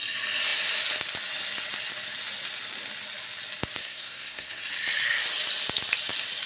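Whole bata fish, marinated in salt and turmeric, sizzling steadily as it fries in hot oil in a non-stick pan; the hiss starts as the fish goes into the oil. A few sharp clicks cut through it over the second half.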